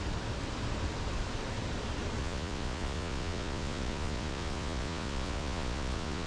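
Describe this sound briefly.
Steady rushing noise of a small boat under way.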